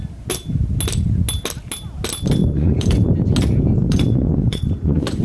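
A hammer striking metal tent pegs, about three sharp clinks a second, each with a short high ring. Wind buffets the microphone underneath.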